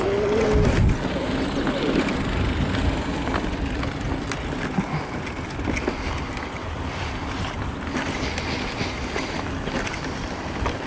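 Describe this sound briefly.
Electric bike motor whining steadily over the rumble of tyres on a dirt trail, with a few sharp knocks as the bike goes over bumps.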